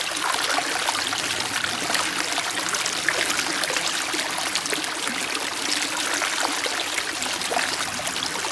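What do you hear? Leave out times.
Shallow rocky stream flowing over and between boulders: a steady rush and splash of running water.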